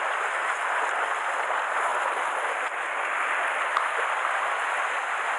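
Sea surf washing and foaming over the rocks close by, a steady loud rush of water. A single sharp click about three and a half seconds in.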